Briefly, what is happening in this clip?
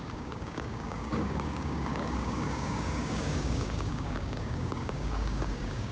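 A vehicle passes on a wet road.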